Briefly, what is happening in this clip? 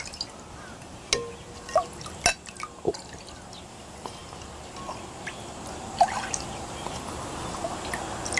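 Sujeonggwa (cinnamon punch) being ladled from a large glass bowl into small glass bowls: liquid pouring and dripping, with repeated clinks of a metal ladle and spoons against glass.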